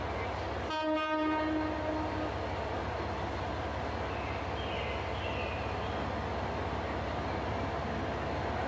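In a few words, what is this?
train horn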